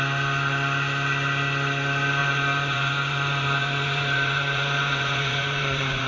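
Airboat's engine and air propeller running steadily while the boat cruises along, a loud, even drone.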